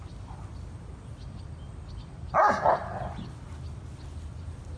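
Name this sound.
dog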